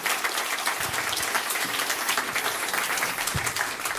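Audience applauding: dense, steady clapping from a large crowd that fades away near the end.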